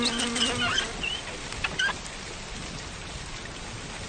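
A housefly buzzing in a steady hum that stops about a second in, over steady rain.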